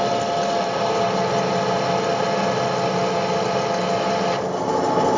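TOS SN63B lathe turning a metal wheel hub with a high-feed insert at 0.48 mm per revolution and 3 mm depth per side: a steady, hissing cutting noise over the lathe's gear hum, with several steady tones in it. The cut ends about four and a half seconds in, leaving the lathe running. The insert is cutting cleanly at this heavy feed and leaving a fine finish.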